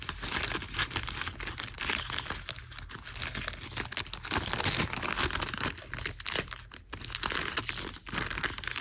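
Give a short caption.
Clear cellophane bag crinkling and crackling irregularly as hands work a pair of earrings into it and handle the plastic.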